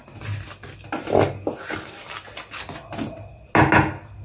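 Wooden spoon stirring dry roasted ragi flour in a stainless steel bowl: a series of soft scraping strokes, then two sharp knocks close together near the end as the spoon hits the bowl.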